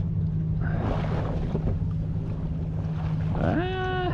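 Boat's motor idling with a steady low hum under wind and water noise. Near the end comes a short cry that rises in pitch and then holds.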